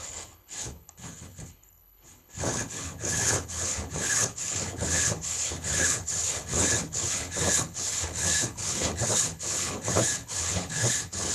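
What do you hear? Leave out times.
Hand rip saw cutting lengthwise down a board clamped upright in a vise. A few light strokes start the kerf.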